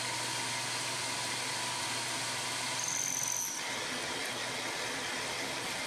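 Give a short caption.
Vertical milling machine running at 1300 RPM, a 1/4-inch ball end mill cutting a slot in an oiled 303 stainless steel bar: a steady mechanical whir with cutting noise.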